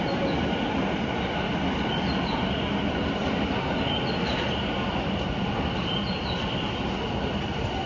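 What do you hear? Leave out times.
Tokyu 5050 series electric commuter train pulling into an underground station platform and slowing.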